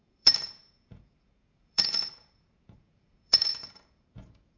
Sound effects > Objects / House appliances
Subject : A beer cam falling over doing the "Eulers disk" effect of just wobbling on the wooden table. Date YMD : 2025 04 06 Location : Saint Assiscle France. Hardware : Zoom H2N, in MS mode. Weather : Processing : Trimmed and Normalized in Audacity.